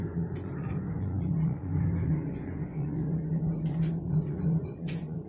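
A steady low motor hum, like an engine running nearby, swelling through the middle and easing off near the end, with a thin high-pitched tone running underneath.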